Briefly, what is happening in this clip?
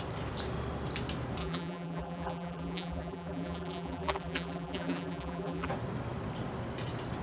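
Light clicks and clinks at irregular intervals, often in quick clusters, over a steady low hum; they are not gunshots.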